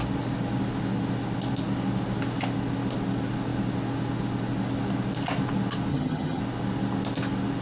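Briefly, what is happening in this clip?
Scattered clicks of computer keyboard keys and mouse buttons, single and in quick pairs, about a dozen in all, over a low steady hum.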